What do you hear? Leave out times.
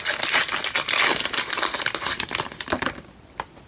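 A foil Pokémon booster pack wrapper crinkling and tearing as it is opened by hand.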